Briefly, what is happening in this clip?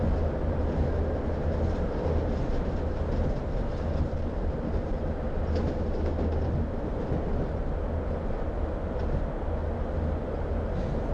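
CPTM 2100-series electric multiple unit running at speed, heard from inside the carriage.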